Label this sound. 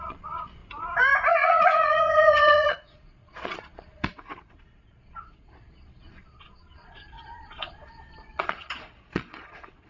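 rooster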